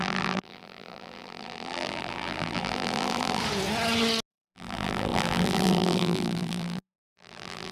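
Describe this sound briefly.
Rally cars flat out on a gravel stage, their engines climbing in pitch and dropping at each gear change as they pass. The sound is spliced from separate passes.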